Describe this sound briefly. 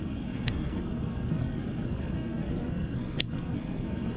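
Attic air handler's blower running, a steady rush of air with a low rumble.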